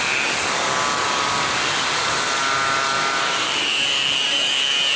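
Live performance soundscape: a steady wash of noise with sustained high tones layered over it, shifting in pitch early on; a bright, piercing high tone comes in about three seconds in and holds.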